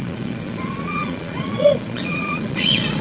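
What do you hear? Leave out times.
A motor vehicle's engine passing by.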